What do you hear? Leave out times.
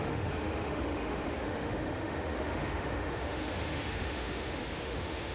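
São Paulo Metro electric train slowing to a stop at an underground platform.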